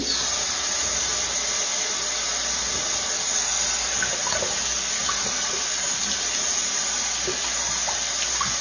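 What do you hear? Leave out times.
Bathroom sink tap running cold water.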